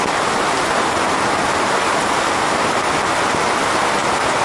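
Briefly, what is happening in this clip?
Rain falling steadily onto waterlogged ground and a roof, an even hiss.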